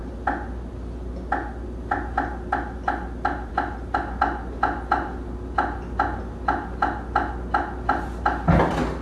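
A run of short, sharp clicks or snaps, about two to three a second with a couple of brief pauses, followed by a louder thump near the end.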